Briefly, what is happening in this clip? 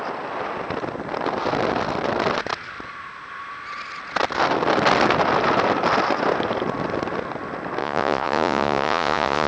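Airflow buffeting the microphone of a paraglider in flight.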